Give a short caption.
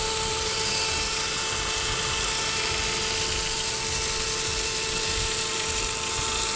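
Saab 9-5's B205 2.0-litre turbocharged four-cylinder engine running, with a steady whine held at one pitch over it: the strange noise the owner is trying to trace.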